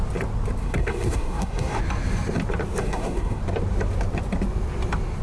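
Screws being worked loose from the plastic housing of a Toro push mower: scattered small clicks and scrapes at irregular intervals, over a steady low rumble.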